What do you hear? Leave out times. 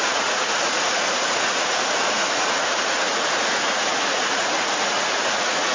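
The Horcones River rushing over rocks and small cascades: a steady, unbroken wash of water noise.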